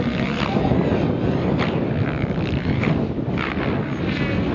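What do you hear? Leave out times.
Electric Minicopter Diabolo model helicopter in aerobatic flight: its rotor whirring and swooshing, with gliding rises and falls in pitch as it manoeuvres. Strong wind gusts over the microphone.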